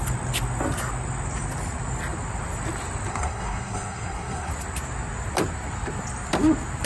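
Hard plastic grille trim of a Honda Accord being handled and pressed onto its clips: a few sharp plastic clicks and knocks, the loudest about five and a half seconds in and a couple more about a second later, over a steady low hum.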